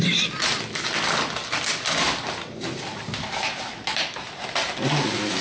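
A sealed plastic DNA sampling kit bag being pulled open by hand: irregular crinkling and crackling of the plastic packaging, with the loudest crackle about one and a half seconds in.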